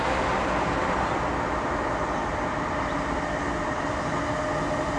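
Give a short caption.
Electric freight train approaching from a distance, its rumble mixed with road traffic noise.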